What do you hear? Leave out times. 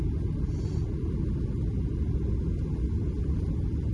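Steady low rumble inside the cabin of a Boeing 737-700 on the ground just after touchdown: the CFM56-7B engines and the aircraft rolling on the runway, with no rise or fall in level.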